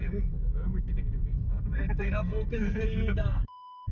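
Men talking inside a moving car over the steady low rumble of road and engine noise in the cabin. Near the end this is cut off abruptly by a short, steady 1 kHz test-tone beep, the tone that goes with colour bars.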